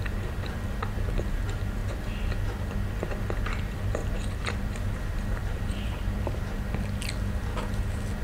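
Close-miked chewing of a Turkish meat pide (boat-shaped flatbread): soft scattered mouth clicks and small crackles, with a fresh bite near the end, over a faint steady low hum.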